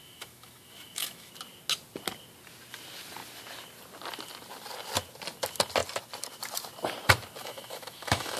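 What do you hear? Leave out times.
Scattered small clicks of a screwdriver turning laptop screws.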